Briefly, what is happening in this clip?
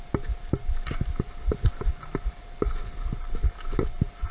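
Mountain bike rolling down a rough dirt trail.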